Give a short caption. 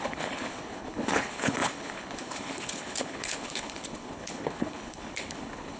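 Dry kindling and fatwood crackling and snapping as a small fire is lit and catches.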